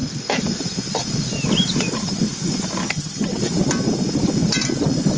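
A metal spatula stirring and scraping bamboo shoots in a steel kadhai over a gas burner, with irregular clinks of the spatula against the pan over a steady hissing rush.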